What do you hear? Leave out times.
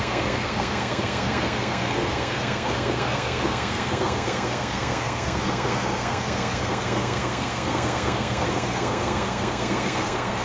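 Steady aquarium running noise: a low hum under an even rush of bubbling water from a sponge filter's air-lift tube.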